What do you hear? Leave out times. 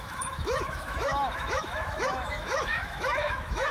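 Dogs yapping and yipping in many short, rapid calls.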